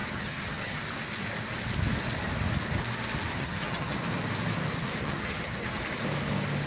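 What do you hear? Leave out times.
Heavy rain pouring down steadily: a dense, even hiss.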